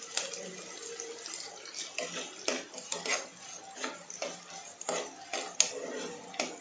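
Diced onions sizzling in hot oil in a nonstick pot. From about two seconds in, a steel spoon stirs them, scraping and knocking against the pot several times.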